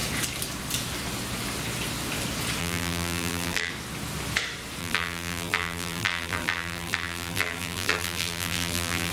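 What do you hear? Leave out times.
Food sizzling in hot oil in a frying pan.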